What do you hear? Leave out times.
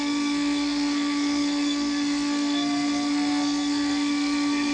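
CNC router spindle running with a steady, high-pitched whine as its bit cuts grooves into an MDF sheet.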